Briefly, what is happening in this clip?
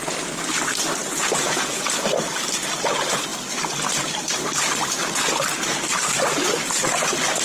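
Boots splashing and squelching through shallow water and mud on a streambed track, over the steady trickle of running water, with many short clicks and splashes from the steps.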